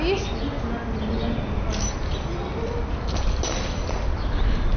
Gradnikova, Nova Gorica, Slovenia - Birds and ball
The suund was recorded in an afternoon in the city, birds are mixed with a bouncing ball and some chatting.